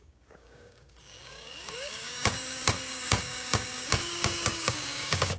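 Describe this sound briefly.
Cordless drill driving a screw into a window air conditioner's mounting bracket: the motor whines up in pitch.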